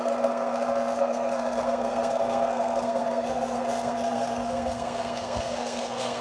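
Yaesu G-5400 azimuth-elevation antenna rotator's motor running steadily, a constant mechanical hum with a steady low tone, as it turns the antenna array under PC control.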